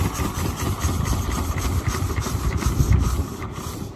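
Small single-cylinder stationary diesel engine running with a regular thumping beat, its level dropping near the end.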